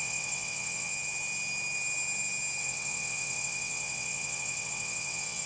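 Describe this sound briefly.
Logik front-loading washing machine on its spin cycle, the drum spinning steadily: a constant high-pitched motor whine over a low hum.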